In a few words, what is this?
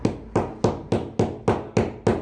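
hammer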